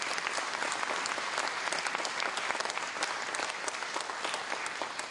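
A large audience applauding, a dense, steady clatter of many hands clapping.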